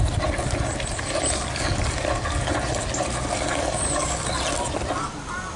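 Hand kneading and squeezing freshly minced raw meat, a wet, irregular squelching. Faint bird chirps come in near the end.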